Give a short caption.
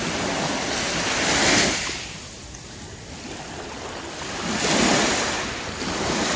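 Small sea waves washing up onto a sandy shore.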